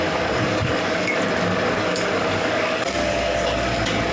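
A few light clinks and clicks as loose excavator brake parts are handled on a cluttered workbench, the sharpest about four seconds in, over a faint steady hum.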